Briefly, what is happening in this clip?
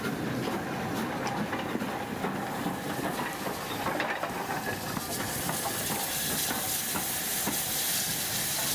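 BR Standard steam locomotive hissing steam as it moves slowly past at close range, with faint high squealing tones over the hiss.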